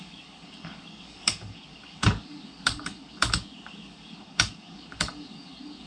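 Clicks and taps on a laptop: about eight sharp ones at uneven intervals, some in quick pairs, over a faint steady hiss.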